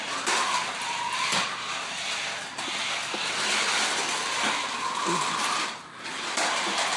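Battery-powered toy remote-control cars whirring across a tile floor, with a faint electric-motor whine. Sharp knocks come about one second and a second in, and again near the end.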